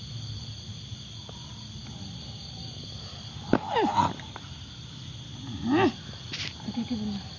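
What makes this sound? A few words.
human growl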